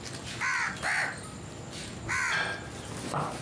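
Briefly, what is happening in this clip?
House crows cawing: about six harsh caws at irregular intervals from birds in a feeding flock.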